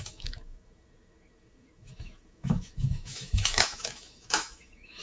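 Foil wrapper of a Panini Prizm Draft Picks football card pack crinkling and rustling in short bursts as it is handled and opened by hand, starting about two and a half seconds in after a near-silent stretch.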